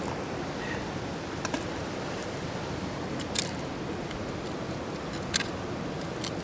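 Metal crevice tool picking and scraping at hard-packed gravel in a bedrock hole, with a few sharp clicks of metal and stone, the loudest about three and a half and five and a half seconds in, over a steady rush of moving stream water.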